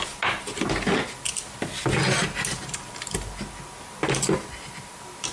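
3D-printed PLA plastic scissor mechanism being handled and fitted together, a prop holder slid into place on its slide: irregular plastic clicks and clacks.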